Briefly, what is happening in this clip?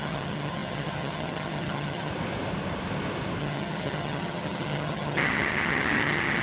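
Rushing, splashing water from large Archimedean screw pumps turning, water spilling off their flights, fading in gradually and growing louder.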